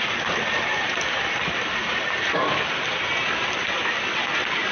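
Steady rain falling, an even hiss dotted with small drop ticks, with one brief louder knock about halfway through.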